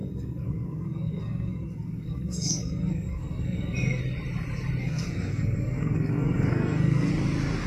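Steady low rumble of road traffic, growing a little louder near the end, with a brief high chirp about two and a half seconds in.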